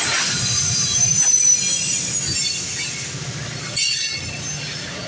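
Diesel freight train passing close by: the trailing locomotive rumbles past, then boxcars roll by, with high-pitched steel wheel squeal over a steady low rumble.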